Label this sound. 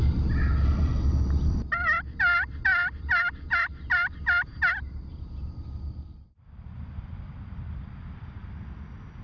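turkey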